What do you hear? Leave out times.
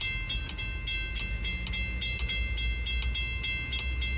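Freight train of gondola cars rolling across a road crossing.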